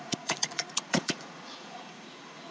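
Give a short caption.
Computer keyboard typing: a run of irregular keystrokes, with a few faint clicks just before it starts.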